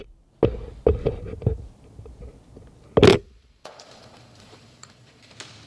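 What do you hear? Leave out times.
A bow handled in a treestand: a sharp click and several dull knocks as it is taken up and readied.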